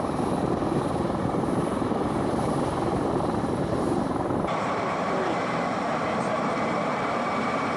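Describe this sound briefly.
MV-22 Osprey tiltrotors running on the ground, with a dense steady rotor and turbine noise.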